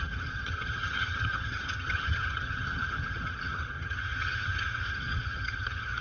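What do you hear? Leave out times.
Ice hockey skating heard from a chest-mounted action camera: skate blades scraping the ice and a steady rumble of movement against the microphone.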